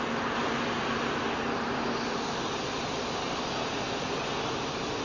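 Coach bus engine running as the bus moves slowly forward, a steady rushing noise with a low hum that fades about two seconds in.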